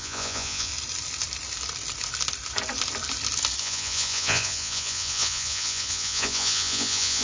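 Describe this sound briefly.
Masala and green peas sizzling in a non-stick frying pan while a wooden spatula scrapes and taps against the pan in stirring.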